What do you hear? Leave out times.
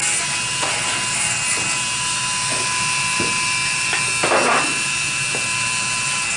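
Small handheld rotary carving tool running at a steady high whine, its tiny burr texturing the edge of a thin wooden shell carving.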